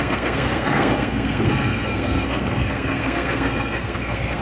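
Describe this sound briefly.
Sumitomo hydraulic excavator's diesel engine running steadily under load while it digs into a soil bank.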